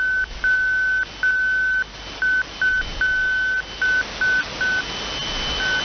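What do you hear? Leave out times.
Slow Morse code (CW) from a shortwave propagation beacon, heard through an online SDR receiver: a single steady tone keyed on and off in dots and dashes over a constant hiss of static.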